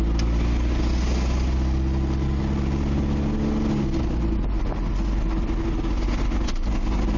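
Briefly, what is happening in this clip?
1998 Hyundai Porter diesel truck engine pulling on the road, heard from inside the cab.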